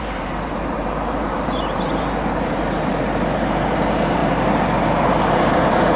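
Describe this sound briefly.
British Rail diesel locomotive hauling a train of oil tank wagons.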